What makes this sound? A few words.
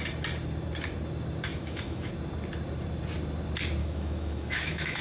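tambourine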